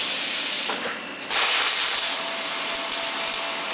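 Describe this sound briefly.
Torque converter hub welding machine at work: a few clunks early on.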